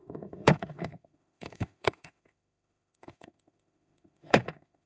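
Handling noise on the camera's microphone: a few sharp knocks and scuffs at irregular times as the camera is moved about, the loudest under a second in, about two seconds in and near the end.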